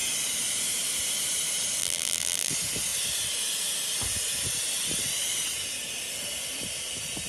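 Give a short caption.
Steady hiss of air blowing from the hose of a police officer's breathing-apparatus mask, held to a suffocating cat to give it air, with a few soft knocks from handling.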